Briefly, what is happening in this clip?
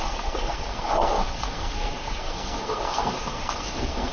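Water splashing and lapping in irregular bursts over a steady low rumble.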